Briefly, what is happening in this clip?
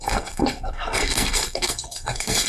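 Clear plastic shrink wrap being torn and peeled off a trading-card box, crinkling in irregular sharp clicks and crackles.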